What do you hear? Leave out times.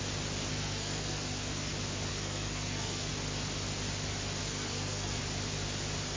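Steady hiss with a low hum and nothing else: the background noise of a silent film's video transfer.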